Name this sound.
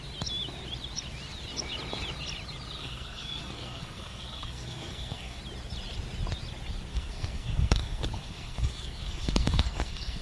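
animal chorus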